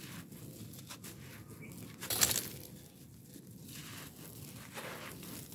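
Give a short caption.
Dry red dirt scooped, squeezed and crumbled by hand: a continuous gritty crunching and rustling of soil grains.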